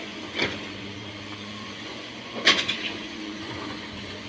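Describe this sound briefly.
Heavy construction machinery and trucks: diesel engines running steadily.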